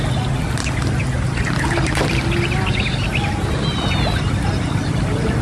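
Swamp-side outdoor ambience: a steady low rumble with faint chirping animal calls about two thirds of the way through and a few sharp clicks.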